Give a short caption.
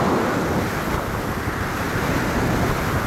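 Wind rushing over a body-mounted camera's microphone in wingsuit flight.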